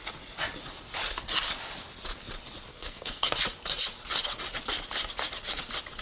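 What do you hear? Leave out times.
Abrasive strip pulled back and forth around a chrome motorcycle fork tube, shoeshine-style: a light sanding of the tube, heard as many quick, uneven rubbing strokes.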